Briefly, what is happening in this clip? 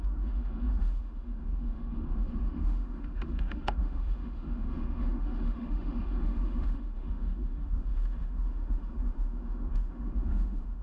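Wind rushing over the microphone of a bike-mounted camera on a moving road bike, with tyres running on asphalt: a steady low rumble.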